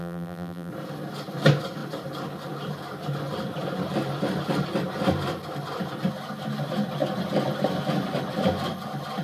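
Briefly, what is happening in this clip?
Tactile transducers inside a wooden seismic-shaker seat vibrating the box and a glass jar on top, replaying a recorded earthquake from Japan: a rough, steady mechanical rumble that starts suddenly.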